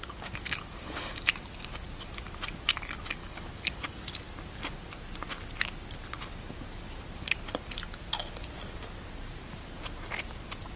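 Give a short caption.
Close-miked chewing and biting of sweet and sour fish with rice, with many sharp, crisp clicks and crunches at irregular intervals.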